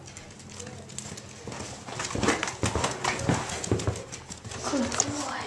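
Jack Russell Terrier puppy's paws and claws scrabbling and tapping on a pen floor in quick, irregular clicks, getting busier and louder about two seconds in.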